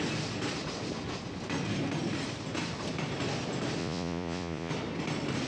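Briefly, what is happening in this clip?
Indian Railways passenger coaches running over a crossover: a loud, continuous clatter of steel wheels banging over the rail joints and points.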